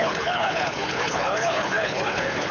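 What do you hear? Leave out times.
Background voices talking over the low, steady idle of a light pro stock pulling tractor sitting at the line.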